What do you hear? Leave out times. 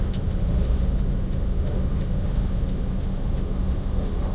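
Road traffic: car, motorcycle and truck engines running in slow-moving traffic, a steady low rumble with scattered sharp ticks and clicks.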